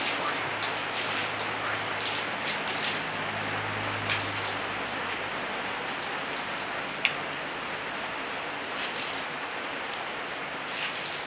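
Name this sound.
rain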